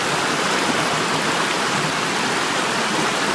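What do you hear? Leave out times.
A rocky stream rushing over stones in a steady, even rush of water.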